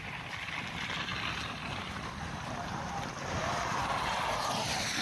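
Cars driving past on a wet road: steady tyre hiss and engine noise, swelling to its loudest as a car goes by about four and a half seconds in.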